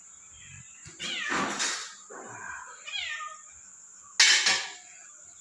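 A domestic cat meowing a few times, each meow a short call falling in pitch. A short, loud burst of noise cuts in about four seconds in.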